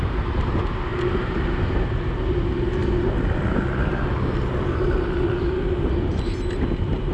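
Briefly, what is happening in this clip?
Steady low rumble of wind on the microphone and road noise from a moving bicycle, over a steady hum, with no break in the sound.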